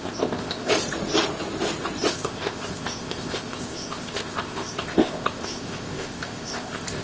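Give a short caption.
Chewing and wet mouth smacks of someone eating rice and chicken liver curry by hand, with the soft squish of fingers mixing rice into the gravy.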